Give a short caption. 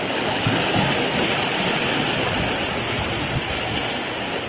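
Steady wash of sea waves and surf breaking on shallow water and breakwater rocks.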